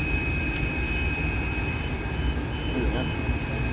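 Boeing 747-400F's four jet engines running on the ground: a steady low rumble with a high whine held at one pitch.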